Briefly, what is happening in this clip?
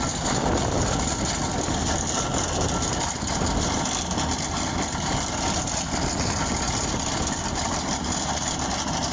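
Motor grader's diesel engine working steadily under load as it drives along pulling its rear ripper teeth through a hard, 10–12-year-old road base.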